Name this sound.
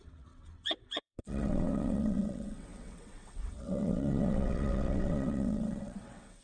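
crocodilian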